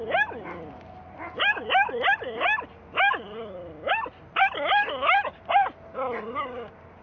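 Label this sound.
dog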